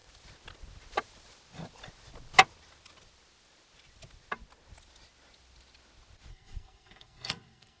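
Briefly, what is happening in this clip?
Power drill running on the tracker's frame bolts.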